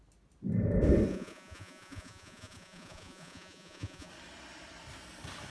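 Small pen-style butane gas torch burning with a steady hiss, its flame heating a solder patch on a brass radiator tank. Before it, a few faint clicks, and a brief loud thud about half a second in.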